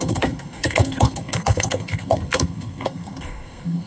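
Computer keyboard typing: a run of quick, uneven key clicks that stops about three seconds in.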